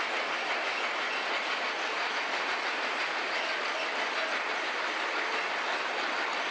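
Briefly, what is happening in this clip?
Industrial processing-line machinery with a belt conveyor and hoppers running steadily, a loud, even mechanical noise with no let-up.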